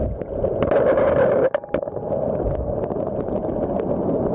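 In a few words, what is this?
flowing water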